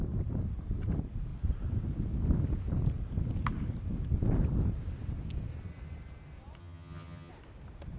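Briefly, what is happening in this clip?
Wind gusting on the microphone, a low rumble that swells and fades in waves.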